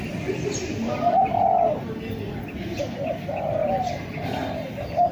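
Spotted dove (tekukur) cooing: low, hollow coo phrases that recur about every two seconds, with faint chirps of other small birds behind.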